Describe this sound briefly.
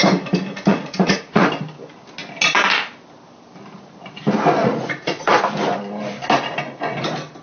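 Metal clinks and knocks in irregular clusters from a small bench vise being handled and cranked by hand, pressing a Nylock nut into a small 3D-printed plastic part.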